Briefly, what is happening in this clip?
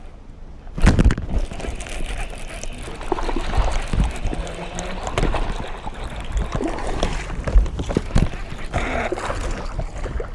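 A hooked bass splashing and thrashing at the water's surface as it is reeled in to the boat, with irregular sloshes and slaps.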